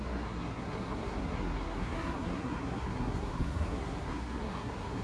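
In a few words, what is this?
traffic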